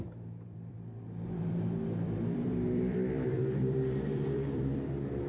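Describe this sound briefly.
A motor vehicle engine running and revving, its pitch rising and falling several times.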